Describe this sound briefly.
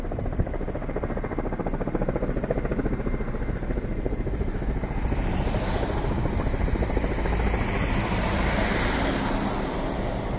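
Firefighting helicopter flying overhead, its rotor and engine noise mixed with road traffic, swelling and fading several times.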